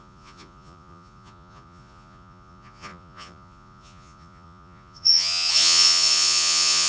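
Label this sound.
drill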